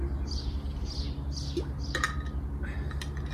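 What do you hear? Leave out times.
Wind rumbling on the microphone.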